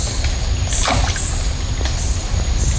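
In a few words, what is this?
insects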